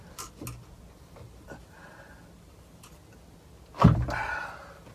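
A few light clicks as the metal starter clutch parts are handled and seated on the crankshaft, then a single knock about four seconds in, the loudest sound, followed by brief rustling.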